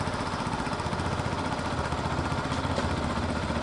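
A small engine running steadily, with a rapid, even pulsing beat.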